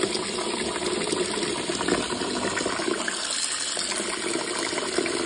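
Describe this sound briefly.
Tap water pouring in a steady stream into a plastic spin-mop bucket, splashing onto the soaked mop head as the bucket fills.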